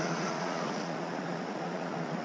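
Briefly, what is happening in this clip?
Steady rushing noise of wind and river water.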